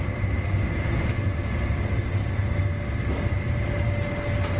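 Steady low rumble of commercial kitchen equipment, with a thin, high steady whine above it.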